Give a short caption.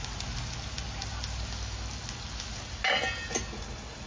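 A pan of chicken and potatoes simmering in its braising liquid, a steady low bubbling with faint crackles.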